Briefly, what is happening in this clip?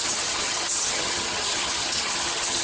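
Shower water running steadily, a continuous spray of water falling and splashing.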